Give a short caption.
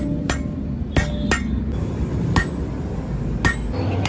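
Hand hammer blows on a red-hot billhook blade on an anvil.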